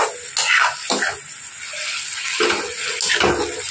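A steel spoon stirring a wet, simmering yam and tomato curry in a kadhai: several separate scraping strokes against the pan, about a second apart, over a faint sizzle. A little water has just been added to the curry to boil down.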